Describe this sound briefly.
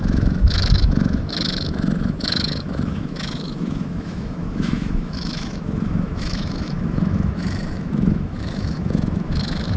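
Brown tabby stray cat purring while it is stroked.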